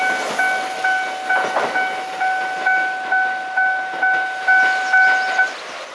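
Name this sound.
crossing bell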